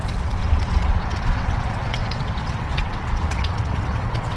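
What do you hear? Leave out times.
Thin-sliced pork belly sizzling on a griddle pan: a steady frying hiss with many small crackles and pops.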